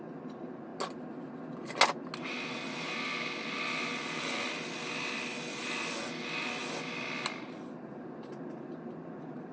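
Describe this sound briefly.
Bench-top wood lathe running steadily while a wooden hammer handle spinning on it is sanded by hand.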